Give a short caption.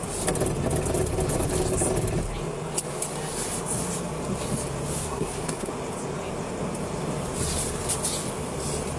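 Patrol car driving on a snowy road, heard from inside the cabin: a steady low engine and road rumble, with a few short clicks and knocks at irregular moments.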